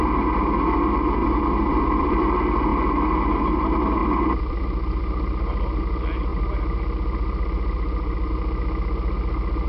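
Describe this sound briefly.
ATV engines idling steadily.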